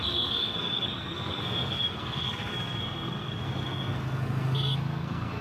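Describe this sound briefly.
Road traffic passing on a city street: motorcycles, scooters and auto-rickshaws running by with a steady engine hum and tyre noise. A few thin high tones come and go over it.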